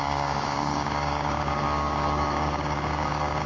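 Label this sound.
engine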